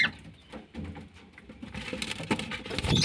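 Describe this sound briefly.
Caged budgerigars and a cockatiel.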